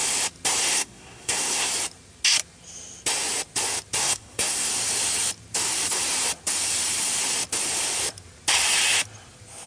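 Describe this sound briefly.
Gravity-feed airbrush spraying a thin coat of white paint: about a dozen short bursts of air-and-paint hiss as the trigger is pressed and released, with brief pauses between them.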